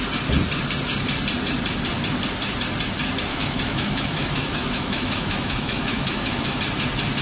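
Steady mechanical running noise with a fast, even ticking of about six ticks a second, and a brief low thump about half a second in.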